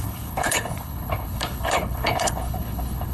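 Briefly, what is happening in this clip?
A padlock and chain links clinking and clicking against each other and against steel gate posts as the lock is handled through the links.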